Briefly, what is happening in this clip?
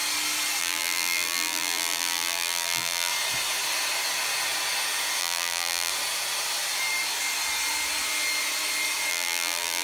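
Hand-held hair dryer running steadily, a constant rush of air with a thin, steady high whine.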